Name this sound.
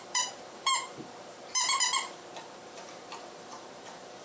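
squeaky toy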